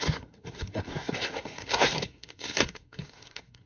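A cardboard trading-card blaster box being torn open and its foil-wrapped card packs pulled out: a run of tearing and crinkling rasps, quieter near the end.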